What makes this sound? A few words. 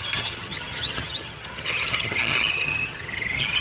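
birds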